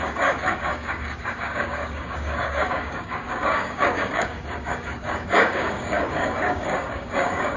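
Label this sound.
chalk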